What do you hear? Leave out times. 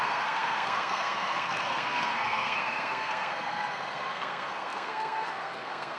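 Arena crowd applauding and cheering with a few high whoops, slowly dying down.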